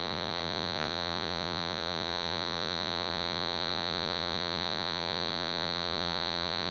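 Crickets chirring in a continuous high trill over the steady rush of flowing river water, with a single faint click about half a second in.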